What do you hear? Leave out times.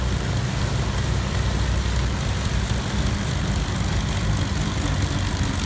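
Avro Lancaster bomber's four Rolls-Royce Merlin V12 engines running as it taxis, a deep steady drone with propeller beat.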